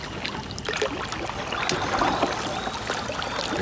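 Wooden canoe paddle strokes in calm water: the blade dips and pulls with soft splashing and water dripping off it, and one sharp knock about two seconds in.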